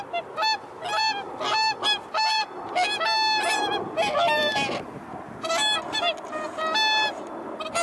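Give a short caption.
Whooper swans calling: a run of short, pitched calls from several birds, overlapping.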